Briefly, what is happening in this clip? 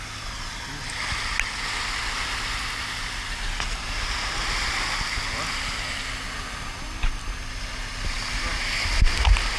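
Small waves washing up onto a sandy beach.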